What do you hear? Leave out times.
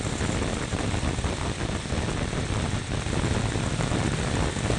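Triumph Tiger 955i three-cylinder engine running on a downhill ride, mixed with heavy wind rush on a mirror-mounted microphone.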